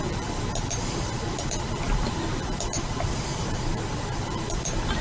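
A handful of faint, sharp, scattered clicks from a computer mouse and keyboard.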